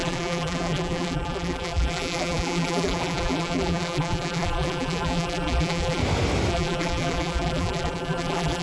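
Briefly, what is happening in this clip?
Sea waves breaking and washing up a sandy, rocky shore.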